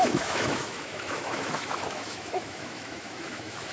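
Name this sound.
water splashing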